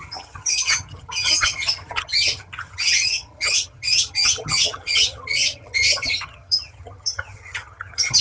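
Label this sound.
bird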